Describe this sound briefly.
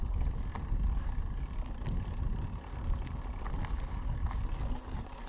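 Mountain bike riding along a dirt and gravel forest track: the tyres roll over the loose surface and the bike rattles, with an uneven low rumble of wind on the microphone.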